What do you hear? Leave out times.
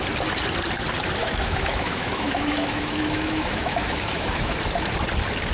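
Water trickling and splashing steadily down a small rock waterfall into a backyard koi pond. Two low bumps break in.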